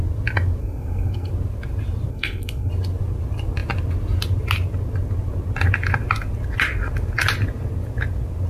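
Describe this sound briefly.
Slime being mixed and pressed by hand, giving scattered, irregular sticky clicks and pops, with a few louder snaps, over a faint low hum.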